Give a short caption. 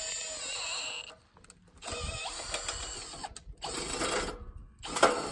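Cordless drill driving a drill-powered log turner, its motor whining in several spurts with abrupt stops as it rotates a heavy log on a sawmill bed.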